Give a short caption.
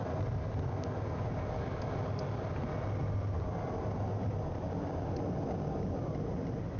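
Car engine and road noise heard from inside the cabin while driving, played back sped up about two and a quarter times. The steady rumble is overlaid by an engine note that rises and falls.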